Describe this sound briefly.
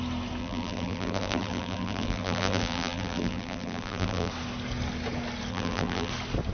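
Outboard motor running steadily at trolling speed, with wind buffeting the microphone and water washing along the hull.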